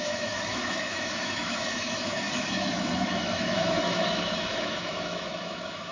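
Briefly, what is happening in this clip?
Deutsche Bahn ICE high-speed train passing through a station at speed.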